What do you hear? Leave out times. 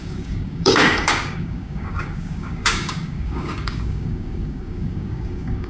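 Handling noise from a black network video recorder box and its cables on a wooden desk: scattered sharp knocks and clicks as the box is moved and connectors such as a VGA plug are pushed into its back panel.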